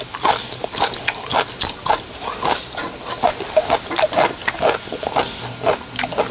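A person chewing a mouthful of grilled freshwater eel with a chive stalk, heard close up: soft, wet mouth smacks and small clicks at an irregular pace.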